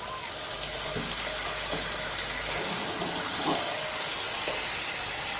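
Raw potato chips frying in the hot oil of an electric deep fryer, a steady sizzling hiss.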